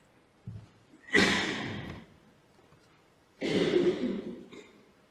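A person coughing twice, about two seconds apart, each cough trailing off.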